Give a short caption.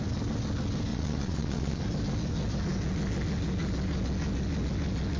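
1997 Yamaha V-Max's V4 engine running loud through a UFO Street Pro aftermarket exhaust: a steady, heavy idle.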